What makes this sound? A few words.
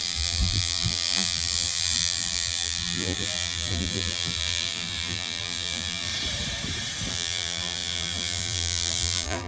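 steam locomotive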